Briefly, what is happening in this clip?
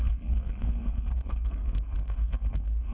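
Mountain bike rolling along dirt singletrack, heard through a GoPro's microphone: constant wind buffeting and rumble from the tyres on the trail, with scattered clicks and rattles from the bike over bumps.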